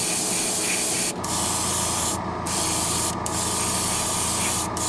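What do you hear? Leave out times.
Airbrush spraying paint in short bursts: a hiss that cuts off and restarts many times as the trigger is let go and pulled again.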